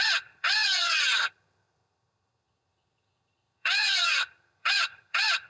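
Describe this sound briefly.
Hand-blown mouth crow call giving two series of four loud caws, each caw falling in pitch and the last of each series drawn out longer.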